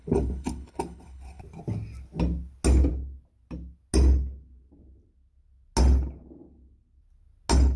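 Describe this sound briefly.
Light clatter and rubbing as metal parts and a gasket are handled on a wooden bench.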